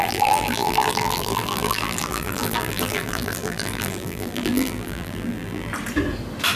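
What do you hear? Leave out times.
Water poured from a plastic jug into a drinking glass, the pitch of the pour rising as the glass fills.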